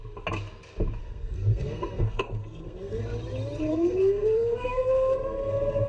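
Go-kart accelerating: a whine that rises steadily in pitch from about one and a half seconds in and levels off near the end, over a low rumble, with a few sharp knocks along the way.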